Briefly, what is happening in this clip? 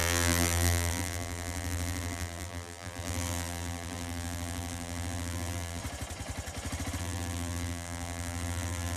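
Suzuki GD110S motorcycle's single-cylinder four-stroke engine idling, heard at the exhaust silencer as a steady, even putter.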